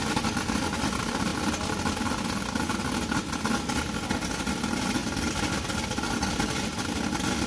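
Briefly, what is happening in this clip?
A peppercorn colour-sorting machine and its air compressor running: a steady mechanical din with a fine crackle of peppercorns pouring through the chutes.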